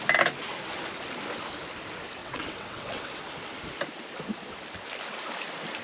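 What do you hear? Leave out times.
Steady rush of wind and water around an Alberg 30 sailboat under way at sea, broken by scattered sharp knocks and clicks of hardware being handled at the stern wind-vane gear.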